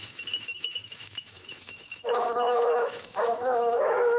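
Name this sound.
hound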